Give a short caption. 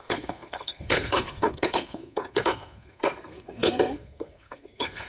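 Hand hammer striking the edge of a Shahabad limestone slab in quick, irregular sharp clinks, chipping the edge to a rough finish; about fifteen strikes.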